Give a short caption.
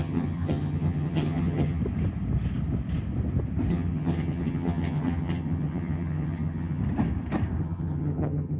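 Steam-hauled heritage passenger coaches rolling past close by, their wheels rumbling and clacking over the rail joints.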